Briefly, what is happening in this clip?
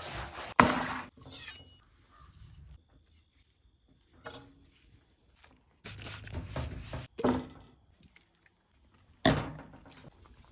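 A run of handling noises while a portable grill is unpacked and prepared.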